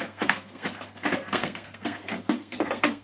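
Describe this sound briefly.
Plastic clicks and knocks from handling an Epson XP-5200 inkjet printer as its paper cassette is worked back in and the printer is turned around on the table.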